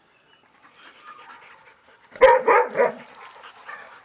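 A dog barking three times in quick succession about two and a half seconds in.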